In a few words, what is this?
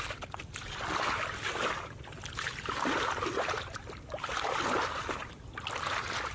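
footsteps in water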